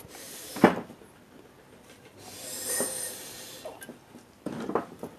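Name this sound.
air rush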